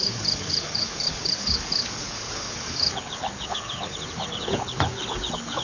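A hen clucking from about two and a half seconds in, over rapid high chirping. Before that, a high chirp repeats steadily about twice a second.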